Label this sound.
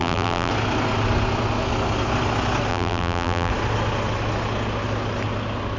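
truck engine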